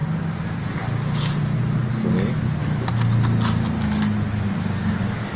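Mains plug being pushed into a floor power strip: several light clicks and rattles, clustered between about two and a half and four seconds in. A steady low hum runs underneath.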